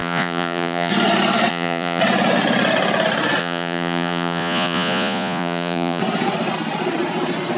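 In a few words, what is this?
engine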